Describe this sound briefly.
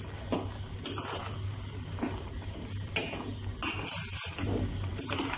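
Metal spoon stirring a thick curry of dal and vegetable pieces in a stainless-steel pot, with irregular scrapes and clinks against the pot.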